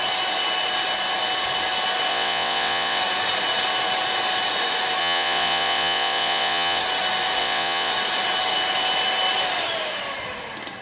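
Electric hand mixer running steadily with a high whine, its beaters whipping instant cappuccino, sugar and hot water into dalgona foam in a glass. Near the end it is switched off and the whine falls away as the motor slows to a stop.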